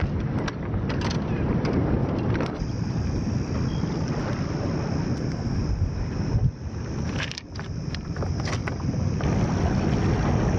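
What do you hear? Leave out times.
Wind buffeting the microphone: a loud, rough rumble that rises and falls, with a few sharp clicks.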